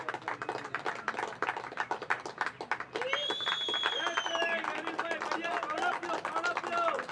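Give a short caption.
A group of people clapping by hand over overlapping chatter.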